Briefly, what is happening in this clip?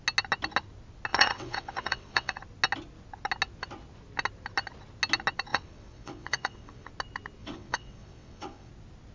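Mechanical clock ticking: sparse single ticks.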